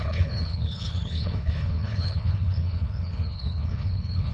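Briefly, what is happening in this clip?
Freight train wagons rolling past: a steady low rumble of wheels on rail with intermittent high-pitched wheel squeal, slowly fading as the train draws away.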